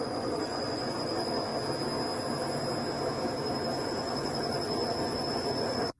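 Candy front-loading washing machine running, a steady loud rumble with a high whine over it, which cuts off suddenly near the end.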